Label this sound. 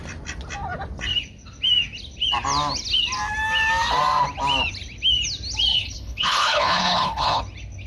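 goose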